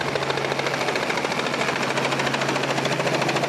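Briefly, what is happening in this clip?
Robinson two-blade light helicopter coming in to land, its rotor chopping steadily and its engine running, the sound growing slightly louder as it descends and settles on the pad.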